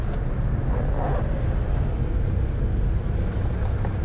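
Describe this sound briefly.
Steady low rumble of a motor vehicle, with a bunch of keys jangling in hand.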